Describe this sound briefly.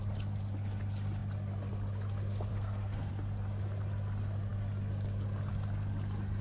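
A boat's engine running with a steady low hum, with wind and water noise around it.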